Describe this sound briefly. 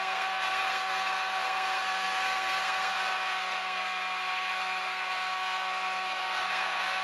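Electric motor and propeller of a radio-controlled aircraft whining steadily under a rush of wind, heard from the onboard camera.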